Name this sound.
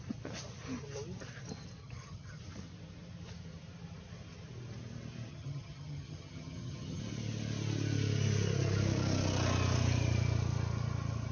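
vehicle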